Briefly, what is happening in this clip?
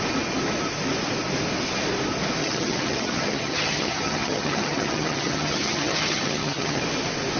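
Steady, loud machine-shop noise with a constant high hiss from an automatic hydraulic and pneumatic square-tube bending machine at work.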